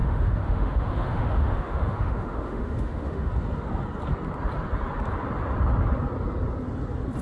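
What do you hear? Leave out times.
Road traffic noise.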